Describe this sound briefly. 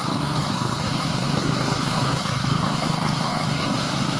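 VARI two-wheel walking tractor engine running steadily under load, pulling a tine cultivator through loose garden soil.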